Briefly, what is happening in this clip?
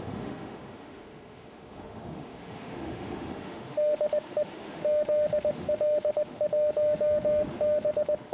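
Surf washing on a beach in steady, rolling waves.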